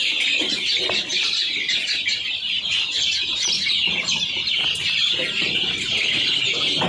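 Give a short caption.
A large flock of young chicks peeping all at once, a dense, unbroken high-pitched chorus with the odd lower call rising above it.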